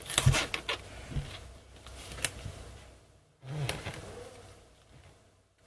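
Hands handling washi tape and planner paper: rustles and light taps as a tape strip is laid and pressed onto the page, with a sharp click about two and a half seconds in and another short burst of rustling just before four seconds.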